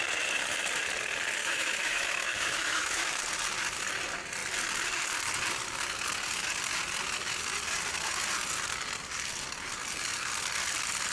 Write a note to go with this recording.
A senior is moving along the sidewalk with a walker missing two wheels producing this sound of metal scraping the concrete.